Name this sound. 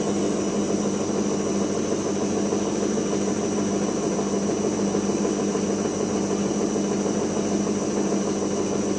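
washing machine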